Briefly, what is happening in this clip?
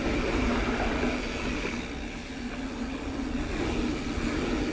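Mountain bike rolling along a dirt trail: a steady rolling rumble and rattle of the bike, with noise on the camera microphone.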